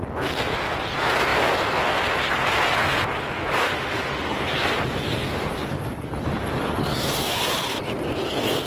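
Wind gusting over the microphone of a camera on a moving car, over steady road noise.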